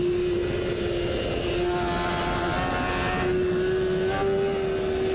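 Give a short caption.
BMW S1000RR sport bike's inline-four engine held high in the rev range at full speed, its note climbing slowly as the bike pulls harder, over heavy wind rush.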